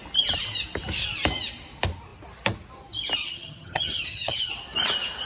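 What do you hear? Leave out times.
Birds chattering in repeated high, squeaky calls, in clusters of short chirps, over footsteps on stone paving.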